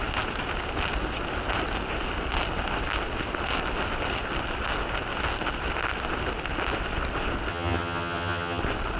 Inkūnai, Lithuania, ant nest
Ant nest recorded with a pair of omni mics and diy "stick" contact microphone